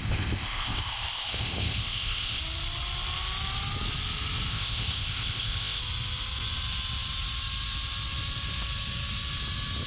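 Zipline trolley running down a steel cable: its pulley wheels give a whine that rises slowly in pitch as it gathers speed, over heavy wind rush on the microphone.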